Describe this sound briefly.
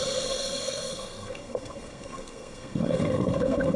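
Scuba diver breathing through a regulator, recorded underwater: three long bubbling exhalations separated by two short hissing inhalations.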